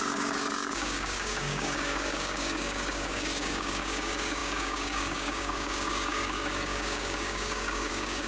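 Printronix P5005 line matrix printer printing, its shuttling hammer bank making a steady, dense mechanical buzz-clatter. It drops sharply in level about half a second in, then runs on steadily and fades near the end.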